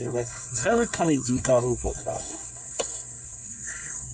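Insects chirring in a steady, high, even tone throughout, under a man's voice talking for the first two and a half seconds; a single sharp click about three seconds in.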